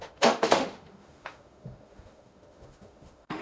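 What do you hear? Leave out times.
Household items being handled.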